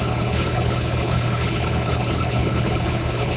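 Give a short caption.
Small bench belt sander running steadily, sanding the gouges out of a wooden tool handle held against the belt.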